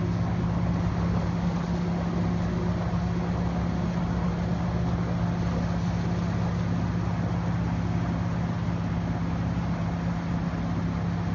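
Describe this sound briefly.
Airboat's engine and air propeller running steadily, a loud low drone.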